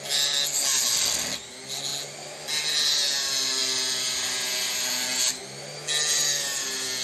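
Small handheld rotary tool with a cutting wheel cutting into plastic. Its high whine sags in pitch as the wheel bites and rises again as it frees up. It runs in several stretches, with three short breaks between the cuts.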